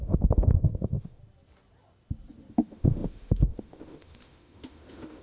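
Microphone handling noise as a handheld microphone is set into its stand clip: irregular low thumps and rubbing for about two seconds, then, after a short lull, a few more knocks.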